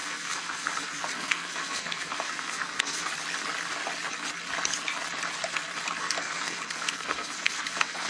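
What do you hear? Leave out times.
A spoon stirring a thick hot sauce, honey and seasoning glaze in a bowl.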